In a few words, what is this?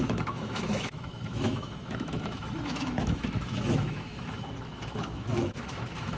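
reverse vending machine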